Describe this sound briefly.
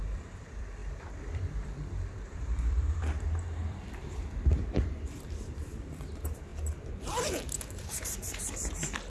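Close handling noise while a bag is opened and a plastic plate is got out.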